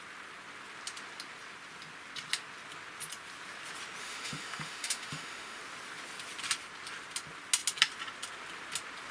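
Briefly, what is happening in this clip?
Small metal screws and fittings clicking and jingling as they are handled and set down, in scattered bursts of light clicks with two busier clusters.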